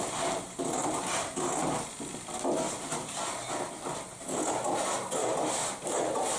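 Long-bladed wallpapering scissors cutting upward through pasted wallpaper in a series of rasping snips, about one a second.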